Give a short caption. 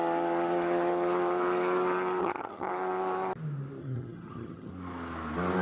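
Citroën C2 VTS rally car's four-cylinder engine under hard acceleration, its note climbing through each gear and dropping sharply at the upshifts.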